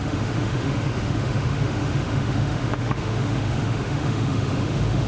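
Car engine idling steadily, heard from inside the cabin, with a few faint clicks.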